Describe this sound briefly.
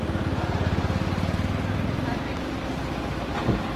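A vehicle engine running, with voices in the background.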